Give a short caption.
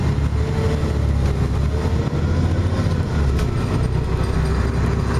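Scania OmniCity articulated bus heard from inside the passenger cabin while on the move: a steady low engine and road rumble, with a thin whine that slowly rises and falls several times.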